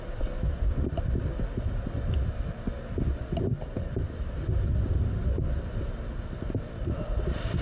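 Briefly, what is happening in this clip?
Irregular low thumps and rustling of a player moving on foot.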